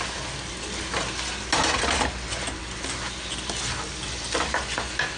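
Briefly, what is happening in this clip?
Pork pieces sizzling in a wok while a wooden spatula stirs them, scraping and knocking against the pan.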